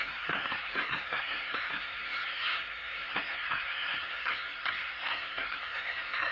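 Wire whisk stirring thick soap paste in a slow-cooker crock as alcohol is worked in: faint, irregular clicks and taps of the whisk wires against the crock.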